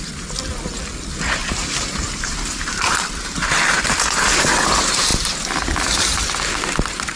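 Leafy undergrowth and reed stems rustling and crackling as they are grabbed, bent and pushed aside by hand, with a dense run of sharp snaps and crackles through the second half.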